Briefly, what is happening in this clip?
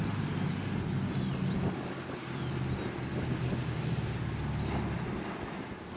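A center console boat's engines running past at speed.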